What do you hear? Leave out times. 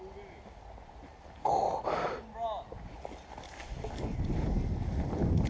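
Outdoor noise on a handheld camera microphone.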